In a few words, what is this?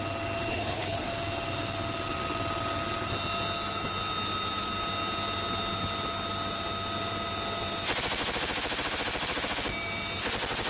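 machine gun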